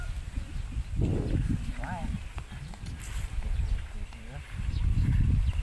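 Outdoor field ambience: low, uneven rumbling that swells about a second in and again near the end, with a few short chirps about two seconds in.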